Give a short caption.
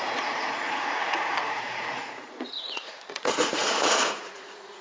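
Garden-railway model multiple-unit train running along the track, its wheels clicking over the rail joints with a running hum. The sound grows louder as it approaches and passes.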